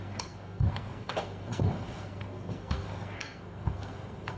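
Rolling pin working pizza dough on a floured benchtop: a few dull knocks and clicks as the pin comes down and rolls, over a low steady hum.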